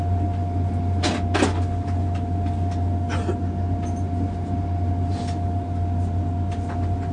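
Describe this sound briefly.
Interior running noise of an ICE 3 high-speed train moving slowly: a steady low hum with a constant whine above it, and a few sharp clicks.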